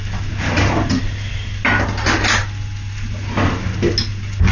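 A few light clinks and scrapes of a metal utensil against a stainless-steel frying pan as slices of spiced beef are picked out, with one louder knock near the end.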